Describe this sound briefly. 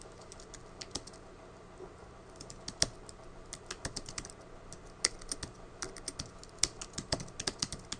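Typing on a computer keyboard: quick runs of key clicks in several bursts separated by short pauses.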